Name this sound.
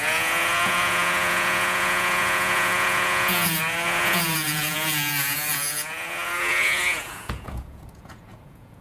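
rotary tool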